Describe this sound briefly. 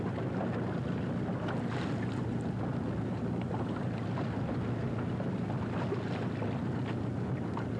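Steady wind buffeting the microphone, with the wash of water around a boat.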